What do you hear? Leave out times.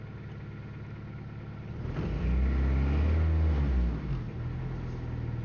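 2000 Toyota Celica GT's 1.8-litre four-cylinder engine idling rough from a dead misfire on cylinder 2, blamed on a bad ignition coil.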